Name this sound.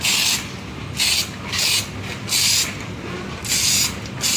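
spray can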